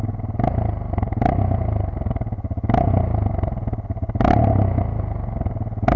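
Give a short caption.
Yamaha XTZ 660 Ténéré's single-cylinder four-stroke engine idling steadily.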